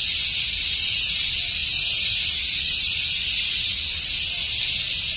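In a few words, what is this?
cicada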